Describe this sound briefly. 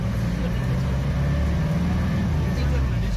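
Car engine running at low speed, heard from inside the cabin as a steady low hum, with heavy rain hitting the windscreen and roof.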